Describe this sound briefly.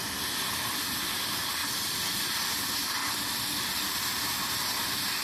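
Laser cutter cutting a pattern out of white card: a steady hiss of air blowing through the cutting head's nozzle, with a few faint ticks.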